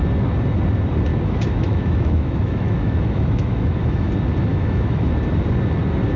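Airliner cabin noise while climbing after takeoff: engines and airflow make a loud, steady low rush with faint high steady whine tones over it. It cuts off suddenly near the end.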